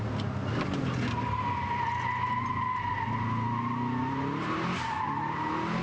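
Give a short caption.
Subaru Impreza WRX STI's turbocharged flat-four engine, heard from inside the cabin, revving up and dropping back as it is driven hard through the gears.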